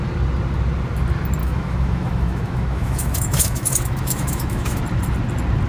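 A dog's metal chain collar jingling in a cluster of quick clinks around the middle, over a steady low rumble of street traffic.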